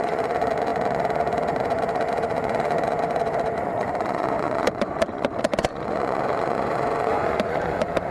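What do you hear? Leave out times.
Yamaha RD 80 LC's two-stroke single-cylinder engine running under way, its note rising and falling as the bike accelerates and eases off.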